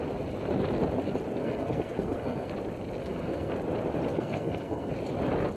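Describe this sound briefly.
Mountain bike riding down a rocky trail: sharp rattles and knocks as it goes over rocks.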